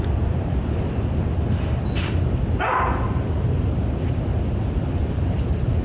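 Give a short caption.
A steady, high-pitched insect trill runs throughout.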